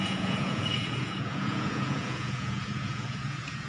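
A vehicle engine running steadily: an even low hum.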